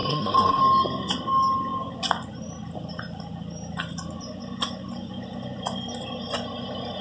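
Footsteps on a dry dirt road, about one a second, over a faint low hum that fades away about halfway through.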